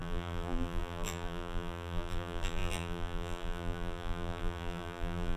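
Diesel railcars idling at a standstill: a steady low engine rumble. A few sharp metallic clicks sound over it, one about a second in and three more a little before the halfway point.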